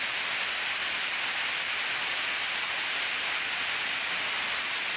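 Waterfall cascading down a rock face: a loud, steady rush of falling water.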